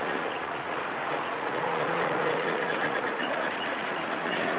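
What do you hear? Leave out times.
A 900-series Perley Thomas streetcar passes close by, its wheels rumbling on the rails with a faint whine.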